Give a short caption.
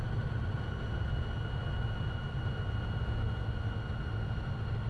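Vectrix VX-1 electric maxi-scooter's drive whining: the whine dips.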